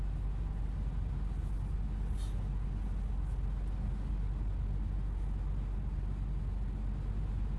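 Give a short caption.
Steady low rumble of a vehicle cruising on a highway, engine and road noise from the moving vehicle itself.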